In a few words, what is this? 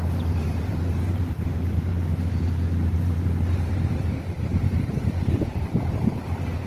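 wind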